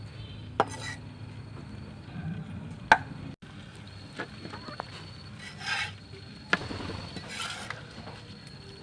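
A cleaver knocking on a wooden chopping board and scraping cut pieces of raw pork belly off it onto a metal baking tray: three sharp knocks with a few short scrapes between them.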